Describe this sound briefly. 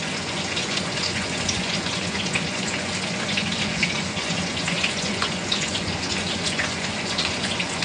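Cornstarch-coated chub mackerel frying in hot oil in a non-stick pan.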